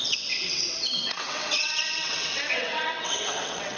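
Court shoes squeaking on an indoor badminton court floor: several short, high squeaks, with a sharp knock about a second in, in a large echoing hall.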